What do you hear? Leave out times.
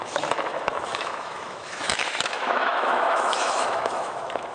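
Hockey skate blades scraping and carving the ice, with sharp cracks of stick and puck.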